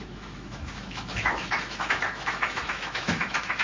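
Scattered applause from a small audience: a quick run of individual claps that starts about a second in.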